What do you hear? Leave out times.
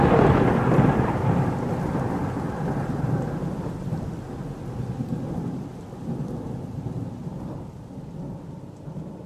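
Thunderclap with rain.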